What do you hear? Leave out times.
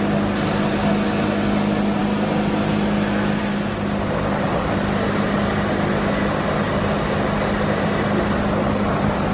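Jet boat engine running steadily under way.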